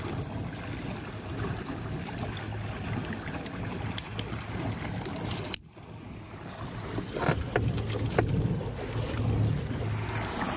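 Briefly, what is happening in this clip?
Wind and water noise around a small aluminium jon boat, with a steady low hum throughout.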